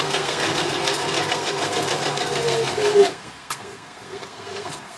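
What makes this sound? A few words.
sewing machine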